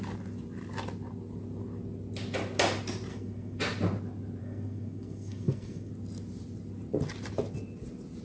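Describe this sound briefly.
Hands handling and pressing a printed paper sheet onto hardboard on a tabletop.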